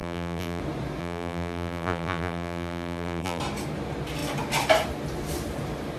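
Kitchen utensils clinking and knocking against cookware while a sauce is being cooked: a few short clatters, the loudest about four and a half seconds in, over a steady low hum.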